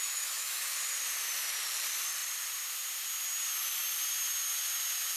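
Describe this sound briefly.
Angle grinder winding down.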